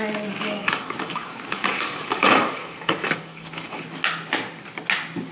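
Plastic and cardboard toy packaging being pulled open by hand: a string of sharp crackles and clicks, the loudest about two and a half seconds in.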